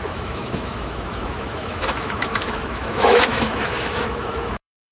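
Honeybees buzzing steadily around an open hive during a colony combine, with a brief louder burst about three seconds in. The sound cuts off suddenly near the end.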